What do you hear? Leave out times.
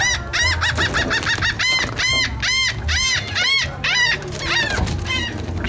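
A gull calling.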